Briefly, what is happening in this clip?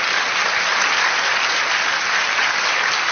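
A concert audience applauding steadily after a live piano encore.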